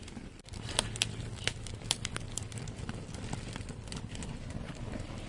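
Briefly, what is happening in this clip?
Open wood fire crackling and popping in a metal tray.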